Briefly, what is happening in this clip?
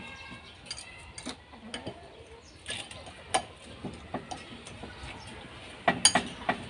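A utensil clinking irregularly against a ceramic bowl while beating eggs with leaves.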